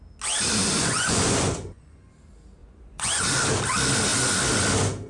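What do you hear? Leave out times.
Restored Hitachi electric screwdriver drill driving screws into a wooden block.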